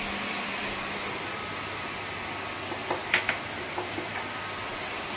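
Chicken pieces sizzling gently in red wine in a frying pan over a turned-down gas flame: a steady hiss over a faint low hum. A few light clicks and taps come about three seconds in.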